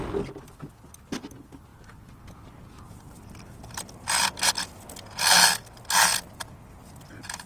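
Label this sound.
backhoe engine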